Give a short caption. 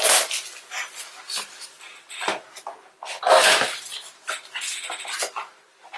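Trading card pack wrappers being torn open and crinkled by hand, in irregular bursts of rustling.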